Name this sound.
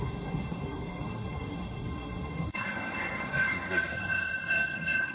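train horn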